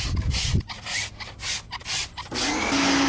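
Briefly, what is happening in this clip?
Pressure washer running with water spraying from the wand: a steady motor-pump hum under a hiss.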